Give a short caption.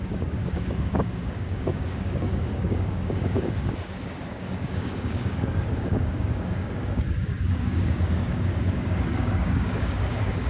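Double-stack container cars of a freight train rolling past, a steady low rumble of steel wheels on rail.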